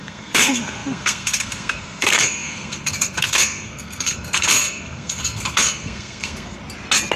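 Foot-operated manual log splitter worked by stamping on its pedal lever: about seven loud, sharp clanks roughly a second apart, each with a short metallic ring, as the blade is driven down into a log and splits it.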